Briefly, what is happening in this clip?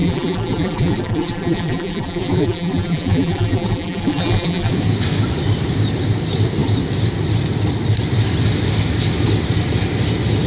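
Passenger train's coaches rolling past as the train pulls out, wheels clicking over the rail joints in a steady rhythm over a low rumble that gradually grows quieter.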